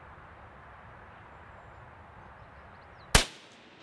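A single gunshot from a Type 99 Arisaka bolt-action rifle in 7.7x58mm Japanese, fired about three seconds in. It is sharp and very loud, with a brief echo trailing off, over a steady background hiss.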